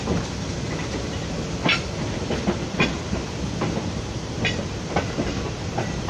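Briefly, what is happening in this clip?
Passenger-coach wheels rolling over the station's points and diamond crossings.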